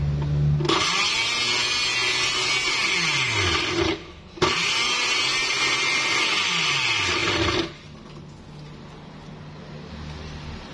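Electric countertop blender with a glass jar running in two bursts of about three seconds each, a short break between them, churning chunks of papaya, banana, cucumber and guava with milk and ice. It stops about eight seconds in.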